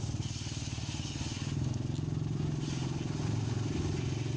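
Coin-operated pressure washer running steadily, its pump giving a low hum with a fast pulsing beat, while the high-pressure water jet hisses as it blasts mud off a car.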